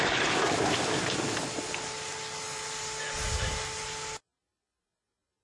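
Small car crashing into a SoftStop guardrail end terminal: a loud crash at the start, then clattering and scraping for about a second, fading into a steady rushing noise with a dull thump near the end before the sound cuts off abruptly.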